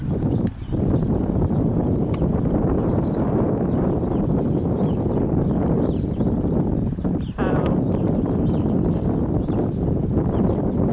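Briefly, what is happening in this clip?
Hoofbeats of a horse galloping and turning on soft, sandy arena dirt during a barrel-racing run, under a steady low rumble on the microphone.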